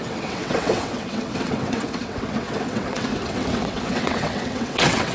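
A single sharp snap about four and a half seconds in as a banana flower's stalk is broken off, over soft rustling of banana leaves being handled.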